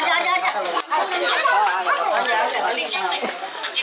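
Several people talking over one another in unscripted chatter, with one voice saying "badhiya" ("good") about two and a half seconds in.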